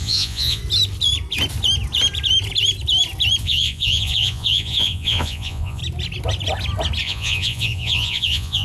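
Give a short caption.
Ducklings peeping.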